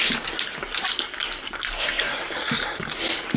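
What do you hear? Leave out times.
Close-miked eating by hand: wet chewing and lip smacking, with many short irregular clicks and squishes as fingers mix rice and curry on metal plates.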